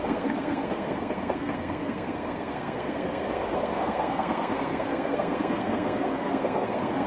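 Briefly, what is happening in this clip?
A passenger train headed by a diesel locomotive and steam locomotive 5917 passing at speed.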